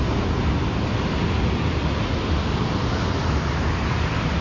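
Ocean surf breaking and washing up on a sandy beach, a steady rush with a deep low rumble underneath.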